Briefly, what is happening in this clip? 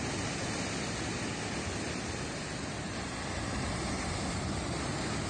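Rough sea surf breaking on a pebble beach: a steady rushing wash that swells and eases slowly as the waves come in.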